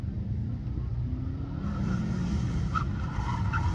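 Subaru Impreza WRX's turbocharged flat-four engine running hard on an autocross cone course, growing louder as the car approaches, with short tyre squeals as it turns through the cones in the second half.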